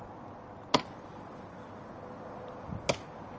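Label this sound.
knocks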